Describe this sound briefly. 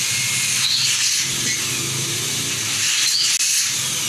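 Corded electric drill drilling overhead into an aluminium sliding-door frame, its motor whining up and easing off in several runs.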